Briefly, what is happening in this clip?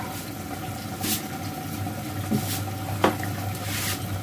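Aloo gosht (mutton and potato curry) simmering in an aluminium pot on a gas burner: soft bubbling with scattered small pops over a steady low hum.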